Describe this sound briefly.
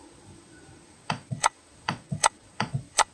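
Computer mouse button clicks.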